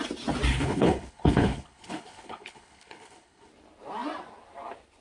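A fabric cosmetic bag being handled: rustling and dull thumps with a sharp knock about half a second in, then the bag's zipper being pulled open.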